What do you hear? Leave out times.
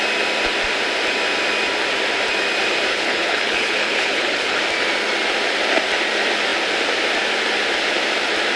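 Cabin noise of a Beechcraft Bonanza F33A during the landing on short final and the rollout, heard as a steady, even hiss with no clear engine note.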